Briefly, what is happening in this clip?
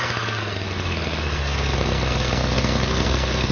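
Two-stroke brush cutter engine being revved in rapid throttle blips.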